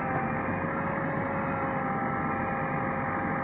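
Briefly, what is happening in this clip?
JCB 3DX backhoe loader working its digging arm.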